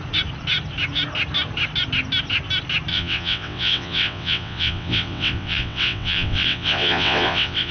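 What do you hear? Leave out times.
Frogs calling.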